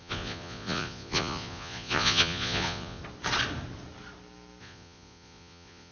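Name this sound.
paper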